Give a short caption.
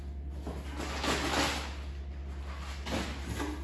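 Short scraping and rustling sounds of items being handled and set down on a table.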